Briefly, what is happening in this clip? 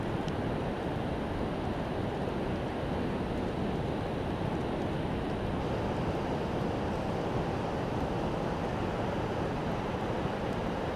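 Ocean surf breaking along a beach: a continuous, even, deep wash of noise, with no single wave standing out.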